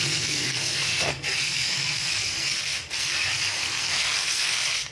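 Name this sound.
hiss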